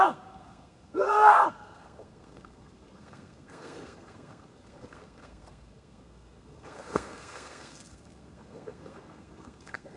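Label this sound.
person gasping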